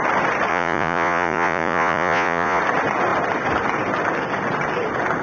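Arena crowd applauding: dense, steady clapping that starts to die down near the end.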